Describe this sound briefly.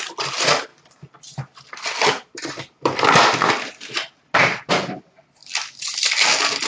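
Trading card pack wrappers being torn open and crinkled, with cards shuffled in the hands: a run of irregular rustling and tearing noises with short pauses between them.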